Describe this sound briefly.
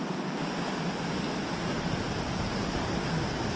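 Glacier-fed creek rushing through boulder rapids in whitewater, a steady loud roar of water.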